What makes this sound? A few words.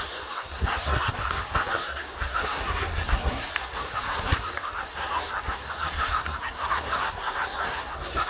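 dog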